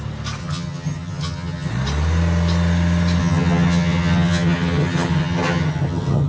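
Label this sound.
truck engine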